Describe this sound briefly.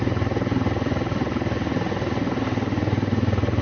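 Airbus H145 rescue helicopter running on the ground with its main rotor turning, warming up ahead of take-off: a loud, steady engine and rotor noise with a high steady turbine whine.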